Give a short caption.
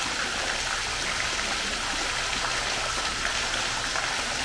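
Indoor mall fountain running.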